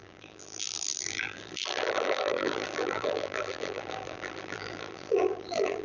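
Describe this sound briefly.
A woman hawking and clearing her throat while brushing her teeth, in several rough rasping bursts.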